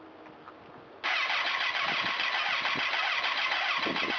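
Honda CBR954RR Fireblade's inline-four engine starting about a second in, then running loudly and steadily.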